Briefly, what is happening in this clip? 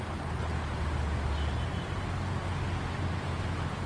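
Flowing river water, a steady rushing.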